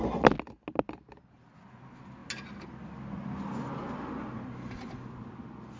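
Sharp metal clinks and knocks of a wrench and tools against a brake caliper, several in quick succession. After that a steady rush of noise slowly rises and fades.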